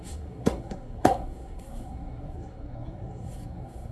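Two sharp clicks about a second in, a little over half a second apart, among faint rustling and ticking from something being handled.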